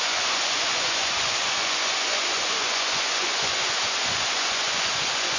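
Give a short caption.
Steady rush of a waterfall cascading down rock into a pool.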